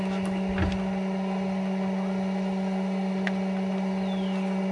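A steady electrical hum with a low buzz and overtones, with a few light clicks and taps as hands handle the depth finder's parts and wiring at an aluminum boat's console, and a sharper knock at the very end.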